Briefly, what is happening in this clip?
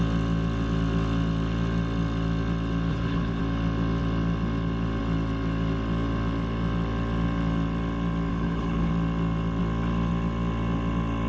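A small motorboat's engine running steadily at constant throttle.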